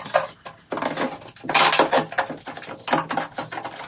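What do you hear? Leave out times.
Plastic wall-mounted toothbrush holder and toothpaste dispenser being handled and pressed flat against a wall: a string of knocks, taps and rubbing.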